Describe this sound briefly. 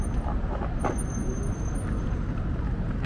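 City street ambience: a steady rumble of road traffic, with scattered short clicks over it.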